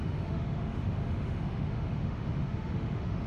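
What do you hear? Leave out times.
Steady cabin noise inside a Boeing 777-200 in cruise flight: a constant rush of airflow and engine noise, heaviest in the low range.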